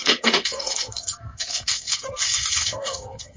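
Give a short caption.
Hands handling craft materials on a tabletop: rustling and crinkling of ribbon and tape, with sharp taps and clicks.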